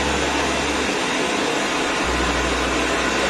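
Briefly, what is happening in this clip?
Eufy RoboVac G10 Hybrid robot vacuum running in vacuum-only mode: a steady, even hiss from its suction fan and brushes.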